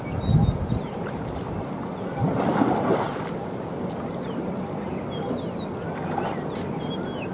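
Water sloshing and splashing around Sri Lankan elephants as they shift while bathing. A fuller splash comes about three seconds in, over a steady open-air background with faint scattered bird chirps.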